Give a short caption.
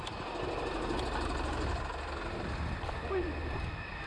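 Steady low rumble of wind buffeting the microphone over the tyre noise of a Gios FRX mountain bike rolling on the street, ridden on its back wheel in a wheelie.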